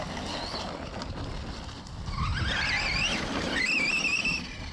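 Radio-controlled car's brushless electric motor whining as the car accelerates. The whine climbs steeply in pitch from about halfway through and wavers at its peak near the end.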